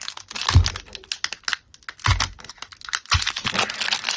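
Foil trading-card pack wrapper crinkling and crackling as fingers work at its sealed end to tear it open, in irregular bursts with a short pause near the middle and a few soft bumps of handling.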